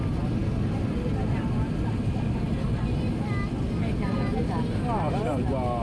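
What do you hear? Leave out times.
Steady low cabin roar of an Airbus A380 on final approach: engine and airflow noise heard from inside the passenger cabin.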